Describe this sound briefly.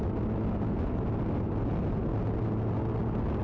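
Motorcycle cruising at steady speed: a steady engine hum under heavy wind and road rush.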